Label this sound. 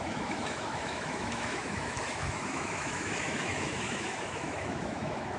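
ocean waves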